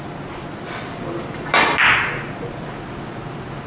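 A three-cushion billiards shot: the cue tip clicks on the cue ball, and about a quarter second later the cue ball clacks sharply against an object ball with a short ring.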